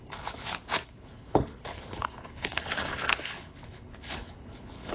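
A paper envelope being slit open with a knife blade and its contents handled: a series of short paper scrapes and rustles, with a soft knock about one and a half seconds in.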